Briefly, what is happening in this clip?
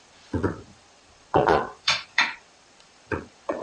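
A spoon knocking and scraping against a metal cooking pot while cooked rice is stirred and fluffed.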